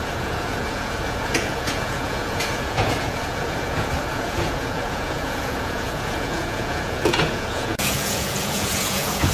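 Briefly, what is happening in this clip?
Kitchen sounds over a steady background noise.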